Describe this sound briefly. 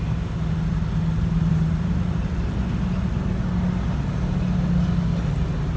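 Car engine idling, a steady low hum heard from inside the cabin while the car sits still in a queue.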